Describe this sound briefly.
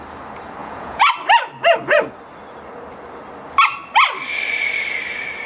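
Samoyed puppy giving short, high yapping barks, each dropping in pitch: four in quick succession.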